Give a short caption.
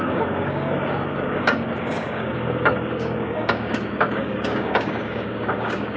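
JCB backhoe loader's diesel engine running as it drives over a rough dirt track, with frequent sharp clanks and knocks from the machine.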